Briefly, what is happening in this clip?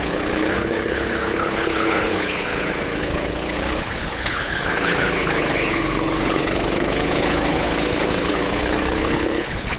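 Go-kart engine heard onboard, running hard, its note climbing as the kart accelerates and dropping off when it slows, several times over.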